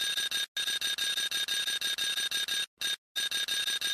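An alarm bell ringing continuously and loud, with rapid repeated strikes and a bright metallic tone; it cuts out abruptly twice, once briefly just under half a second in and again for about half a second around two and a half seconds in.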